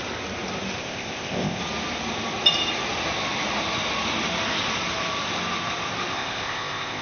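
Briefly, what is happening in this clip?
City buses running at the curb: a steady engine hum with a faint whine that wavers slowly in pitch.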